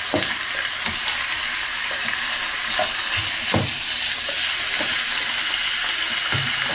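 Raw pork pieces sizzling in a nonstick pan while a plastic spatula stirs them, with a few light knocks of the spatula against the pan. The meat is being sautéed until it changes colour.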